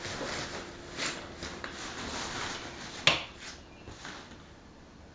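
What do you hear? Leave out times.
Hollow plastic ball-pit balls clacking and knocking together in irregular bursts, with rustling of a nylon pop-up play tent as a toddler moves among them.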